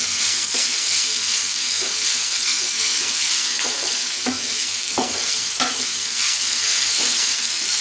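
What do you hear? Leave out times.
Grated potato and onion sizzling in hot oil in a pan, a steady hiss. They are being stirred, with the spatula scraping and tapping the pan several times.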